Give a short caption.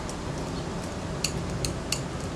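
Tweezers and tiny steel parts of a Kodak Retina Reflex S leaf shutter giving a handful of light, scattered metallic clicks and ticks while the self-timer is being freed, over a low steady hum.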